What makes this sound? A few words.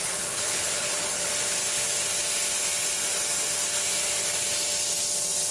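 airbrush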